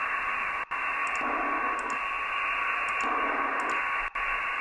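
Steady hiss cut off sharply above about 3 kHz: the noisy audio signal played through an ADAU1701 DSP noise filter. Its low end changes a few times and it cuts out for an instant twice, as the output is switched between the original and the filtered signal.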